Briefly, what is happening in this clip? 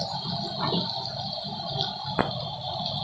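Onion-tomato masala gravy sizzling gently in oil in a pan: a steady soft hiss with a few light clicks.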